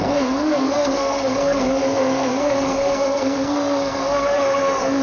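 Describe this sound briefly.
Sansrol heavy-duty professional blender running at high speed, its motor humming steadily while it purées onion, shallot, garlic, galangal, turmeric and boiled dried chili with water into a fine spice paste.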